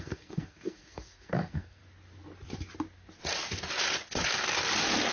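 Tissue paper in a shoebox rustling and crinkling under a hand, loudest over the last two seconds, after a few light taps and rustles of handling.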